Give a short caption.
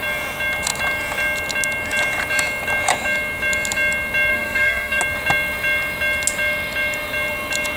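Level crossing bells ringing steadily as a diesel locomotive approaches.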